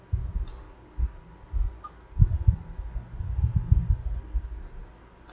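Computer mouse clicking: one sharp click about half a second in and a quick pair near the end, with scattered faint low thumps in between.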